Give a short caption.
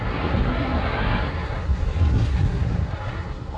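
Wind rushing over the microphone of a paraglider in flight, swelling and easing in gusts.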